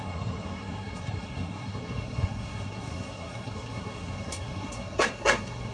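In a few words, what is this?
bus horn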